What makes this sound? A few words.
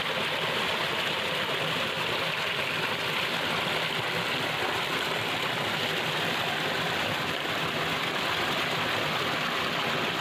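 waterfall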